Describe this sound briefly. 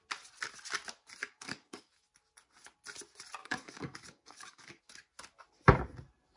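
A deck of oracle cards shuffled by hand in several runs of quick card flicks, with short pauses between them.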